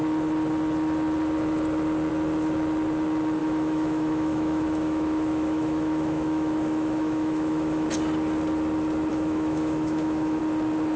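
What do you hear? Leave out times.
Jet airliner engine noise heard inside the cabin: the steady drone of a Southwest Boeing 737's turbofans.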